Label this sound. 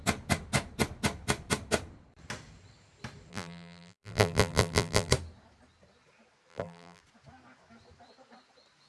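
knocking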